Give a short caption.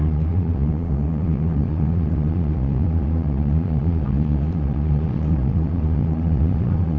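Steady, even rumble of jet engine noise and airflow heard inside the cabin of an Airbus A319-131 on approach to land with its flaps extended. The aircraft has IAE V2500 turbofan engines.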